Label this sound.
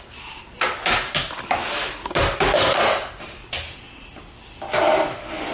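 dustpan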